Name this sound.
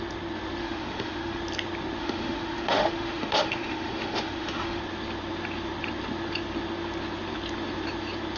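eating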